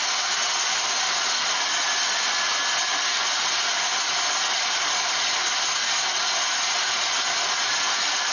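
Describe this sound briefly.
KitchenAid stand mixer running at top speed with its grain mill attachment grinding rice into meal.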